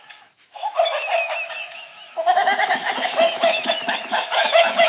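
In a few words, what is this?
laughter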